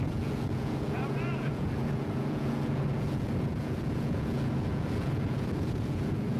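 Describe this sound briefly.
Speedboat engine running steadily at speed, with water rushing past the hull and wind on the microphone.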